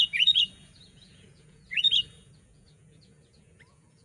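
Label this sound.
bulbul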